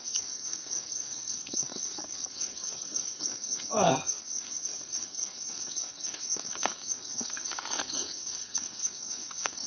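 Insect chirping steadily in high-pitched pulses, about three a second. About three and a half seconds in, a brief low sound slides down in pitch.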